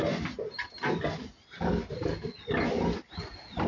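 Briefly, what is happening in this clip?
Domestic pigs, a sow with her piglets, calling in many short, irregular bursts.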